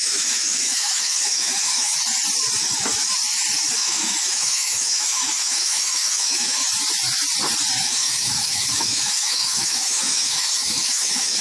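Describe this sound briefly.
Paint spray gun on a long extension wand hissing steadily as it sprays roof paint onto the tiles.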